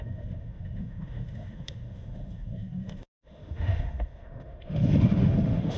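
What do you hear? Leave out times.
Scuba diver breathing through a regulator underwater.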